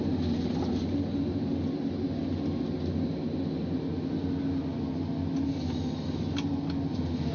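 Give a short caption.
John Deere 1270G harvester heard from inside its cab: the six-cylinder diesel engine runs steadily with a constant hum while the hydraulics and H480 head work a felled tree.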